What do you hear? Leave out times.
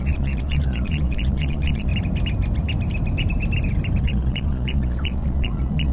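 Nature-sound ambience.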